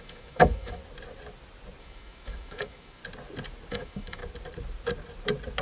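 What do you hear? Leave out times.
Raccoons handling a trail camera at close range: irregular clicks, taps and scratches as they paw at it and brush their fur over it.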